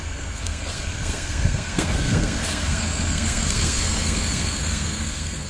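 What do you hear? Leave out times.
Truck driving.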